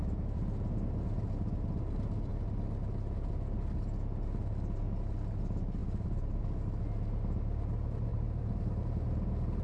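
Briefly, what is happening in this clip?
Single-engine piston Cessna's engine and propeller giving a steady loud drone.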